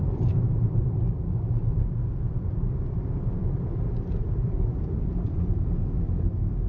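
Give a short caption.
Car cabin noise while driving.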